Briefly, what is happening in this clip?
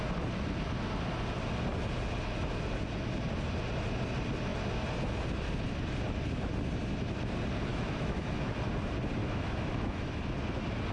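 Motorcycle running steadily at cruising speed, a constant low engine drone under heavy wind rush on the helmet or bike-mounted microphone.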